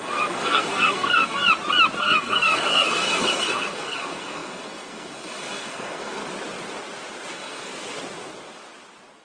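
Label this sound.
ocean surf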